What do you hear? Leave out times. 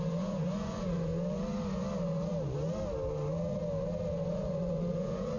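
FPV quadcopter's brushless motors and propellers whining, heard from on board, the pitch rising and falling constantly with the throttle.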